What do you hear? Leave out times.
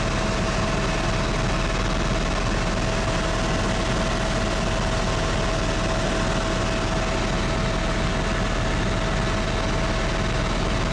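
Helicopter cabin noise in steady cruise: a constant engine-and-rotor rumble with a steady whine over it, unchanging throughout.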